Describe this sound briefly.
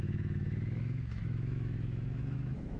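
SYM Wolf Classic 125's single-cylinder engine running under way, heard through the action cam's microphone.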